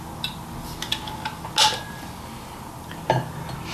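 Handling of a stainless-steel water bottle: a few small clicks, then a sharp metallic clink with a brief ring a little under two seconds in, and a softer knock a little after three seconds as it is set down on the table.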